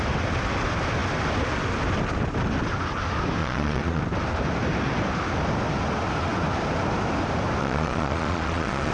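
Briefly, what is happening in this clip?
Racing kart engine running hard at race speed, heard from onboard with wind rushing over the microphone.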